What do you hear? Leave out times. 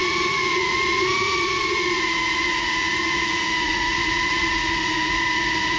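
Drone motors and propellers whining in flight: a steady pitched whine that rises and dips slightly with the throttle, over a rushing noise of the air.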